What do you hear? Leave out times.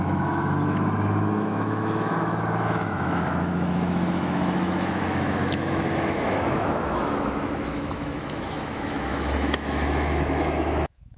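Loud, steady road-traffic noise from passing motor vehicles, engines humming and tyres hissing.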